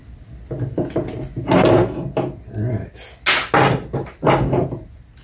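Handling knocks and clicks as the front faceplate of a homemade annealing machine's enclosure is unscrewed and pulled out, a screwdriver working the panel. A sharp knock about one and a half seconds in is the loudest, followed by several lighter knocks.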